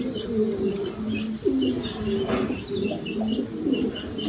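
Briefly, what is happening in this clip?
A flock of domestic pigeons cooing continuously, with many coos overlapping. Short, faint, high chirps sound in the background.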